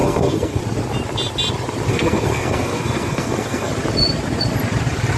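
Steady running noise of a moving car: a low engine hum with road rumble, and a few faint high chirps about a second in.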